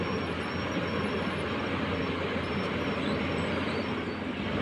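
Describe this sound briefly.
Tata Hitachi EX210LC crawler excavator working under load as it climbs onto a lowbed trailer: the diesel engine runs hard and the steel tracks and bucket clank and scrape against the trailer's steel deck.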